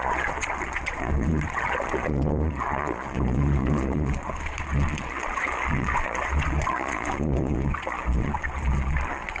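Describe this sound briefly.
Water rushing and bubbling against a GoPro's sealed underwater housing as it moves through the water, in uneven muffled rushes and thumps.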